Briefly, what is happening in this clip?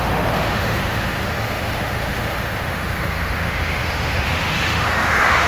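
Road traffic passing by, swelling and fading several times over a steady low rumble.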